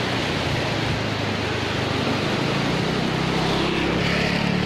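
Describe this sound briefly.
Wind buffeting the microphone throughout.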